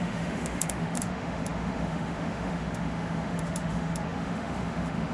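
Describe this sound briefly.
Steady low hum, with a few faint, sharp clicks scattered through it.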